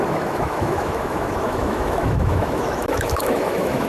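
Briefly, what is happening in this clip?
Steady rush of running water, with a few short knocks scattered through it.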